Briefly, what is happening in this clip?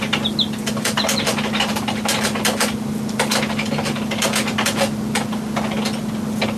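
Chicks pecking at crumble in a plastic feeder, giving fast, irregular taps and clicks.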